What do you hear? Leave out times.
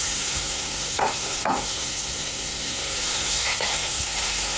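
Freshly added chopped onions sizzling in hot oil in a kadai, a steady frying hiss.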